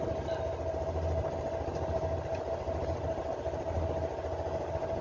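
A boat's engine running steadily at idle: a low, pulsing hum with a constant higher whine over it.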